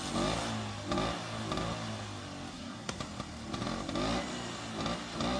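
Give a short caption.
Vintage Vespa's small two-stroke engine running and being revved over and over.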